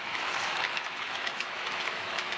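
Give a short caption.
HO scale model trains running on the layout's track: a steady rattling hiss of metal wheels on rail, sprinkled with many small clicks.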